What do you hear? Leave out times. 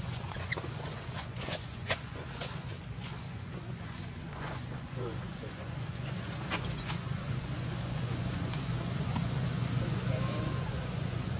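A steady, high-pitched chorus of insects chirring over a low background rumble.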